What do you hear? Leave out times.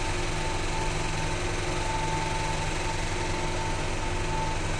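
Old Fujitec elevator car travelling down without stopping.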